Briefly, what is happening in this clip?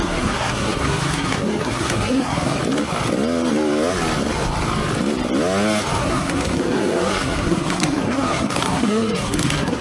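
Rieju MR300 two-stroke enduro motorcycle engine revving up and easing off again and again as it is ridden.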